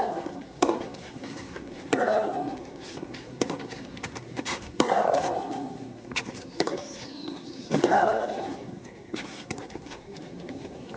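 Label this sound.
tennis rally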